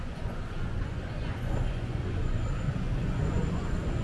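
City street traffic: a steady low rumble of vehicle engines and passing traffic.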